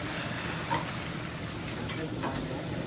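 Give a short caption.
Steady drone of boat engines from a river cargo barge and a speedboat running alongside, over the wash of water.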